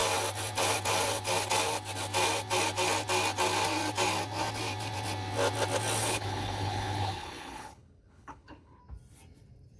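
Wood lathe running with a hand-held turning tool cutting a spinning maple and epoxy resin pen blank: a loud, rough scraping over a steady motor hum. The cutting stops about six seconds in, the motor hum fades out about a second later, and only a few faint clicks follow.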